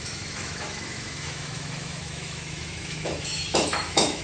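Hammer blows on a construction site, starting about three seconds in and coming about two a second, over a steady low mechanical hum.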